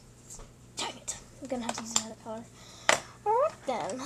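A girl's voice making short unworded sounds, with a few sharp clicks, over a steady low hum.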